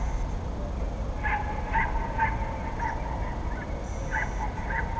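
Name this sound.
animal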